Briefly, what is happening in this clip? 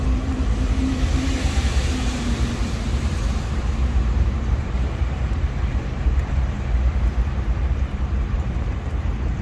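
Steady low engine drone of motor traffic on the waterfront.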